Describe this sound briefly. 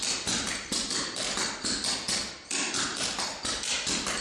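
Clogging shoe taps striking a wooden floor in fast, continuous strings of beats, the scuff, pop, flap, step rhythm of repeated triple burtons.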